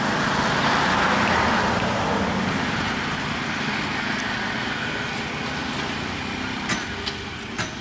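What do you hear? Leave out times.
Motor vehicles passing.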